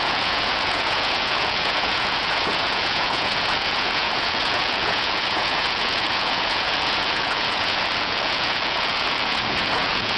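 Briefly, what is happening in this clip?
Heavy rain mixed with hail pouring down in a steady, loud hiss, with scattered small ticks.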